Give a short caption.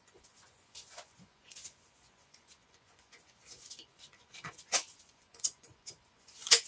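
Scattered light clicks and taps of a hose clip being worked loose with a hand tool among metal engine parts.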